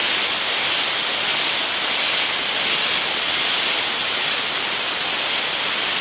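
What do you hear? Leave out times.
Dry ice blaster spraying compressed air and dry ice pellets through its nozzle.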